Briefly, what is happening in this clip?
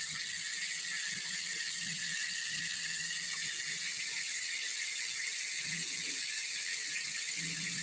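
Whole chicken deep-frying in hot oil in a small pot: a steady, loud sizzle with a few faint pops.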